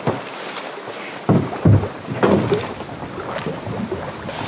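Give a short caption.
Camping gear being loaded into a canoe: scattered knocks and thumps of a barrel and pack against the hull.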